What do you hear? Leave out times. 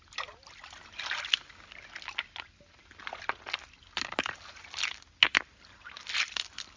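Water sloshing and pouring in short, irregular splashes.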